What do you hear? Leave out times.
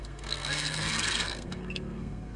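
Penn spinning reel being cranked to wind in line against a hooked fish, its gears and rotor whirring in several spells with short pauses between, over a steady low rumble of wind and water.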